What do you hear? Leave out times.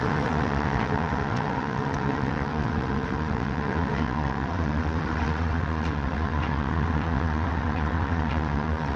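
Santiago Metro Line 5 train running along the track, heard from inside the driver's cab: steady rolling and traction-motor noise with a steady whine.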